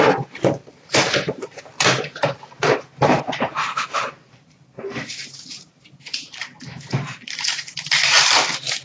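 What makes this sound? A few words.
card pack wrapper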